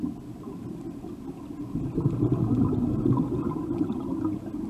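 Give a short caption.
Scuba diver breathing through a regulator underwater: a short faint hiss on each inhale.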